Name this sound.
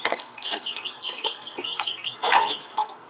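bird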